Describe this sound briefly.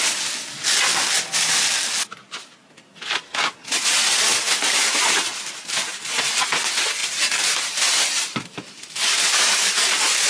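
Thin plastic grocery bags rustling and crinkling as groceries are taken out of them, with a few sharp clicks and knocks of items being handled.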